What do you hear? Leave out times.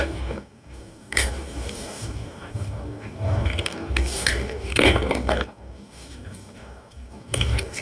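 Hard plastic toy pieces being handled: a plastic ice-cream scoop and toy ice-cream balls clicking and knocking against a plastic toy ice-cream stand and its cones. The taps come irregularly, some single and some in short rattling clusters, with quiet gaps between.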